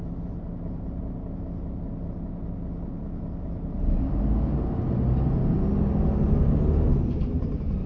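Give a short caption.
1998 MAN NG 262 articulated city bus's diesel engine idling steadily.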